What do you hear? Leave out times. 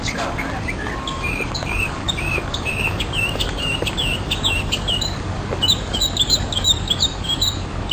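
A songbird singing on and on: quick runs of high chirps and short trills, one after another with hardly a pause.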